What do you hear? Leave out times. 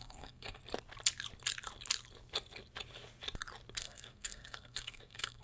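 Close-miked chewing of a bite of kielbasa sausage, a dense run of wet, crunchy clicks as the springy casing snaps between the teeth.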